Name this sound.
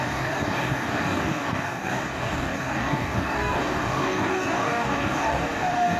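tractor engine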